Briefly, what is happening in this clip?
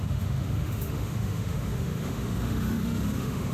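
A steady, low engine rumble.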